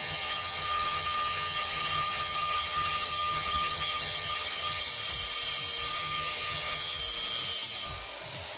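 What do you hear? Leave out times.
Electric angle grinder running with a steady high whine as it grinds the inside of a brake drum.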